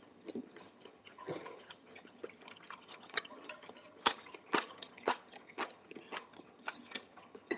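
Close-miked eating sounds: a person biting into and chewing green onion kimchi (pa-kimchi), with a run of sharp crunches through the middle.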